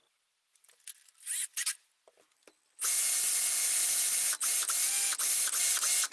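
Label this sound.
drill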